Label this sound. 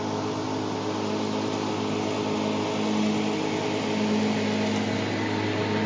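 lawn tractor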